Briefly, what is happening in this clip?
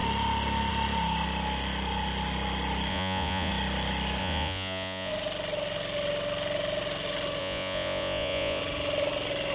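Small boat motor driving an inflatable boat, running steadily with a whine.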